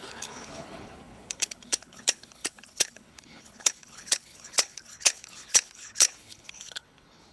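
A fork seal driver knocking a new fork seal down into a Suzuki VL125's front fork leg: a run of about a dozen sharp taps, roughly two a second.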